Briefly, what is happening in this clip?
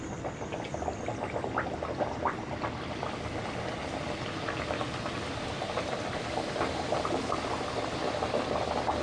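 Masala puris deep-frying in hot oil on a high flame.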